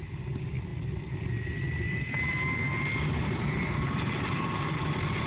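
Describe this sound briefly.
Zipline trolley pulleys running along the steel cable.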